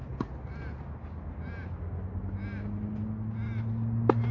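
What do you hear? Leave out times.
Tennis ball struck by racquets during a rally.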